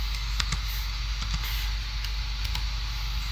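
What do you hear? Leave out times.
Scattered light clicks of a laptop keyboard and mouse as numbers are typed into a table, about half a dozen.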